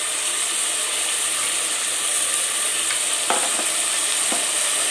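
Chicken pieces frying in oil with spices in a pressure cooker pot, a steady sizzling hiss. A metal spoon clicks against the pot a few times in the second half.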